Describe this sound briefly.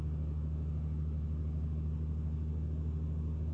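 Semi-truck's diesel engine droning steadily at highway cruising speed, heard from inside the cab, with tyre and road noise.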